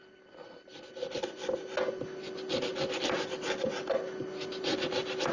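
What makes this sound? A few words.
knife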